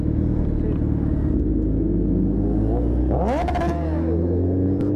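Inline-four superbike engines running steadily in traffic, then a sharp throttle blip about three seconds in that rises and falls in pitch, followed by a steady pull as the bike accelerates.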